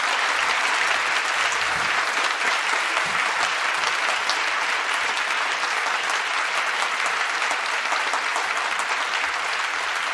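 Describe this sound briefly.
Audience applauding.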